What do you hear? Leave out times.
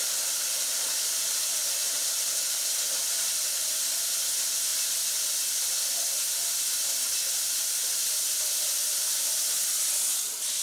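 An engine-driven chopper (crusher) running steadily under load, making a continuous high hissing rush as shredded material blasts from its outlet.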